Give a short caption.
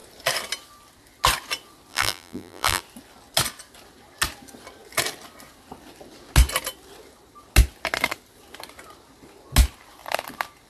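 A series of sharp, irregular knocks and cracks with quiet gaps between them.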